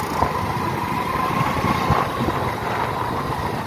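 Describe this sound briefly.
Small commuter motorcycle's engine running at a steady cruising speed while riding, with road noise and a steady high whine.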